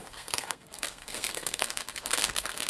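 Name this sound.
plastic bag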